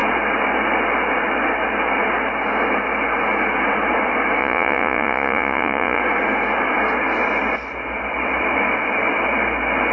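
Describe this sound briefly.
Shortwave static from a Yaesu FTdx10 transceiver being tuned in upper sideband across the 17.9 to 18 MHz aeronautical band: a steady, muffled hiss.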